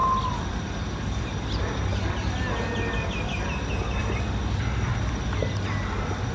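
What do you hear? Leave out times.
Outdoor park ambience.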